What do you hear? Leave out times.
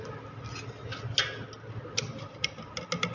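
Hand caulking gun being worked to squeeze out silicone sealant: scattered clicks and a few sharper knocks.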